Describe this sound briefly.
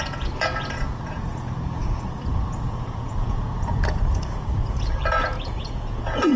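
Scrap metal and glass clinking and ringing as they are carried.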